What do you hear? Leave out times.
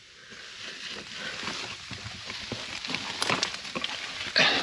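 Handling noise as a camera is pushed into a low, rubble-filled opening: rustling and scraping of dry pine needles, twigs and stones, with irregular knocks and clicks.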